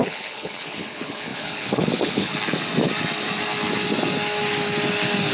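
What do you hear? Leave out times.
Align T-Rex 500 Pro electric RC helicopter in flight: a steady high motor whine with rotor blade noise that swells and fades as it manoeuvres.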